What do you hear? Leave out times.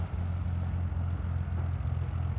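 Cessna 182H Skylane's Continental O-470 six-cylinder engine and propeller running at taxi power.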